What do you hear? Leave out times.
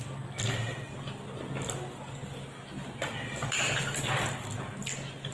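Hand-eating sounds: fingers mixing and scraping rice on a plate and soft chewing, heard as scattered small clicks and scrapes.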